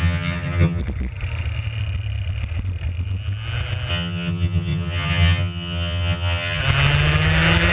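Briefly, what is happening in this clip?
Two-stroke racing kart engine heard onboard, revving up along the straights and dropping in pitch as it slows for corners, over and over.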